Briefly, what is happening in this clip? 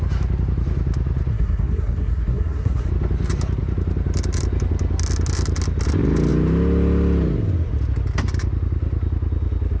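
Polaris RZR side-by-side's engine running under load on a rough climb.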